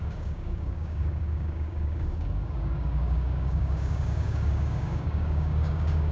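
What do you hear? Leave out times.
Interior sound of a Scania N94UD double-decker bus on the move.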